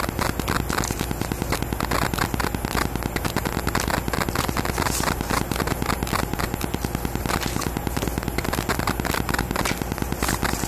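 Wifi interference from a GoPro camera picked up by its external microphone: a rapid, even train of clicks many times a second. Paper rustles faintly as spiral-bound course booklets are flipped through in a cardboard box.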